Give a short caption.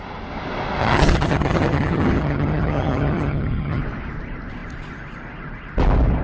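Propane tanks exploding at a fuel station.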